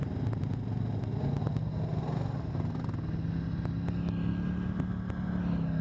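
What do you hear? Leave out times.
ATV engine idling.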